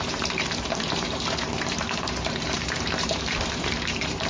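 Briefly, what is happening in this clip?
Hot oil sizzling and crackling around a whole chicken frying in a wok.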